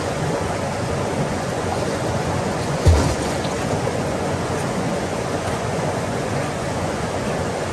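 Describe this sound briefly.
River water rushing over rocky cascades into a pool: a steady, even hiss.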